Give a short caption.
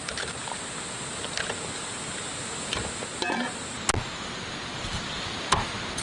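Hot oil sizzling around a whole marinated chicken frying in a wok.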